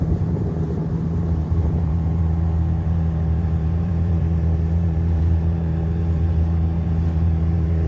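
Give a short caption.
A small boat's outboard motor runs steadily under way, with water and wind hiss.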